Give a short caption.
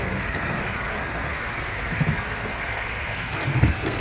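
Steady rolling rattle of an OO gauge model steam locomotive and its coaches running along the track.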